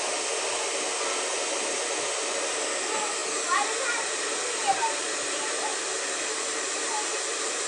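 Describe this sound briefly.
Handheld hair dryer running steadily on one setting: a constant rush of air with a faint steady hum in it.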